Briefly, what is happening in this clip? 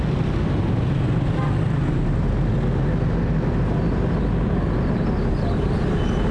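Steady engine and road noise of a car driving through city traffic.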